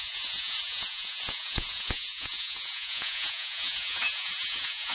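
Curry leaves, green chillies and mustard seeds sizzling in hot oil for a tadka: a steady hiss with scattered crackling pops, two louder pops about two seconds in.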